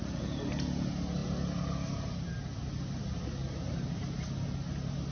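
A motor vehicle engine running steadily nearby, a low even hum.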